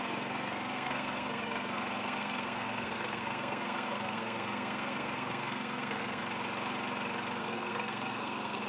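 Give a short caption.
Small gasoline-engine water pump running steadily at an even speed, pumping water out of a well.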